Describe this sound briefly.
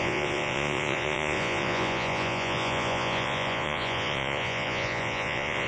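Boeing 747's jet engines running at idle as the airliner taxis in to a stop: a steady loud whine and rush.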